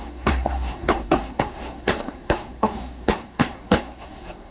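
Chalk tapping and scraping on a blackboard as characters are written stroke by stroke: a quick run of sharp taps, about three a second, that stops shortly before the end.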